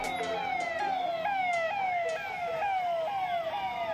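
Police vehicle siren sounding a fast repeating falling sweep, about three sweeps a second, then switching to a different tone pattern near the end.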